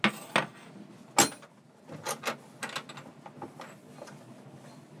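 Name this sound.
kitchen clatter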